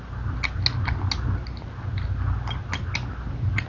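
Kitten eating wet cat food from a bowl: faint, irregular small wet clicks and smacks of chewing and licking.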